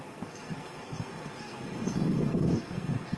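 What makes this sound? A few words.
human voice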